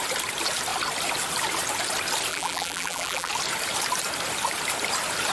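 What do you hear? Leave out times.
Stream water running steadily, a continuous babble of flowing water.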